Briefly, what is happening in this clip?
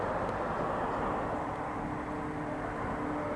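Engine noise outdoors.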